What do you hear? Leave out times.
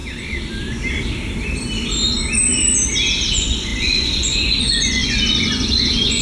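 Woodland birdsong: several songbirds singing with many short chirps and trills, over a low steady background rumble.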